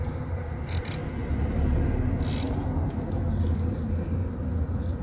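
Honeybee swarm clustered in a tree, humming steadily, over a low rumble that grows in the middle. Two short high-pitched sounds come about a second in and again about two and a half seconds in.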